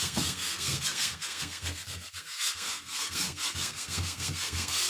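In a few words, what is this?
sandpaper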